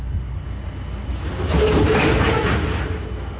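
Freight train hopper cars rolling past, their wheels giving a steady low rumble on the rails, which swells louder for about a second near the middle.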